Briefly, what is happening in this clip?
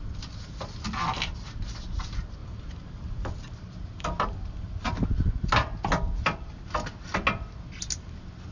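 A steel rear coil spring with an air bag inside it knocking, clicking and scraping against the suspension as it is worked back into its seat by hand: a run of irregular, sharp knocks with a few short metallic rings.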